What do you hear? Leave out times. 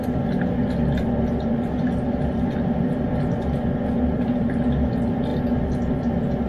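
Lynx point Siamese cat eating wet chicken pâté cat food, with many small wet smacking and licking clicks over a steady low hum.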